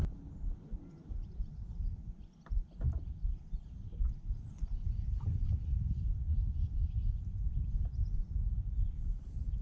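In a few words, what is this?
boat hull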